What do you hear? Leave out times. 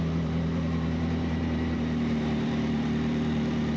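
Car engine idling steadily.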